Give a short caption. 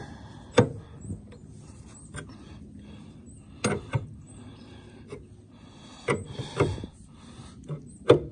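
Metal wrench clicking and clinking on a hydraulic fitting of a log splitter's control valve as the fitting is turned a little at a time.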